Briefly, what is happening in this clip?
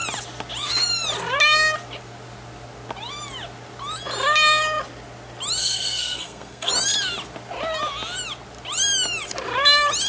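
Eight-day-old kittens mewing.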